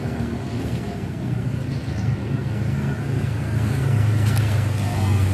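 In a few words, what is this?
car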